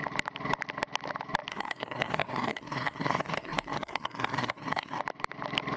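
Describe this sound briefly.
Engine of a motorized outrigger boat running steadily at an even speed, with heavy rain hissing on the river and a constant stream of sharp taps from raindrops striking the camera.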